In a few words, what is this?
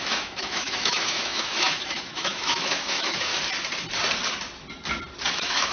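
aluminium foil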